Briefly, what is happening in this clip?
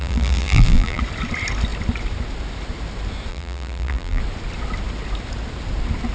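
Water lapping and splashing against a kayak hull as a smoothhound is slipped back into the sea.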